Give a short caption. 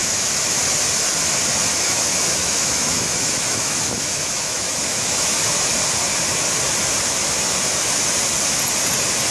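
River water pouring over a low weir into churning whitewater: a loud, steady rushing roar.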